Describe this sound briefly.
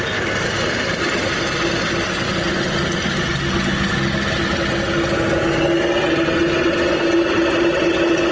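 Electric motor of a homemade coconut grater running, turning a V-belt pulley and shaft in pillow-block bearings that spin the stainless grating head.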